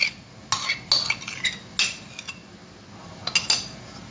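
Kitchen utensils clinking against bowls: a few sharp, separate clinks at uneven intervals, with a quick pair near the end.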